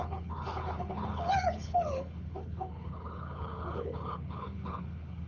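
Hens clucking, with a few short, loud, wavering calls about one and a half seconds in.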